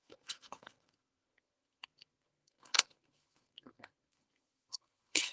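A few scattered short clicks and brief rustles of a device being handled and clicked.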